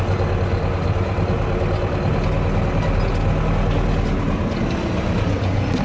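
Tractor diesel engine running steadily under load as it tows a meadow harrow across grassland, heard from inside the cab.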